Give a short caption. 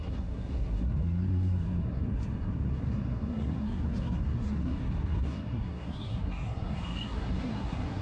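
Truck engine idling steadily, with wind rumbling on the microphone.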